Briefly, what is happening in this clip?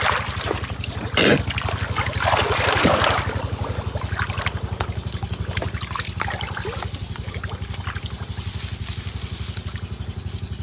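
A small engine running steadily with a fast, even beat.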